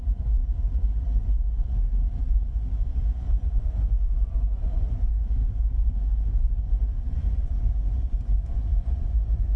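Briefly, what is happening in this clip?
Steady low rumble of a small old Fiat's engine and tyres driving slowly over cobblestones, heard from inside the car.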